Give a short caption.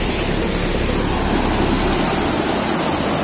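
Rushing water of a rocky mountain stream cascading over boulders: a loud, steady hiss.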